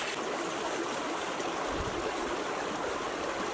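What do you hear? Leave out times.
Small mountain stream running over stones.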